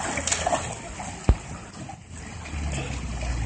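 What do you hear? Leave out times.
Swimming-pool water splashing as a child plunges in and swims, with a steady pour of water from the pool's wall spillways underneath.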